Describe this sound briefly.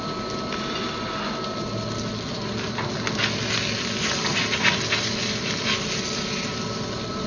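Fish fillets sizzling in a hot oiled tray on a grill, with scattered clicks of a metal spatula against the tray, over a steady mechanical hum.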